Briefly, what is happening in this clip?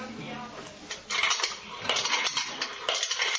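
Pump-action toy spinning top being pumped by hand: its plunger rattles with dense, fast clicking strokes.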